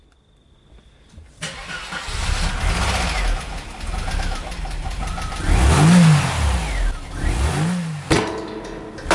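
A car engine starts abruptly after about a second and a half, then is revved repeatedly, its pitch rising and falling several times as the car pulls away hard. The sound breaks off sharply twice near the end.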